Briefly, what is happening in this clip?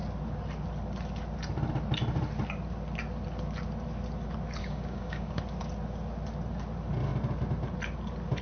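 Close-miked mouth sounds of people eating breaded fried chicken fillet, rice and fried noodles: biting and chewing.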